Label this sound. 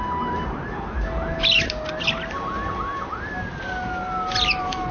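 siren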